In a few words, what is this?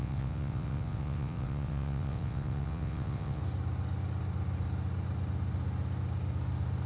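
locomotive engine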